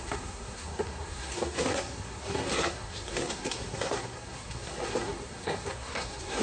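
Metal tongs clinking and scraping against a barbecue grill's grate and meat skewers in irregular short knocks and rattles.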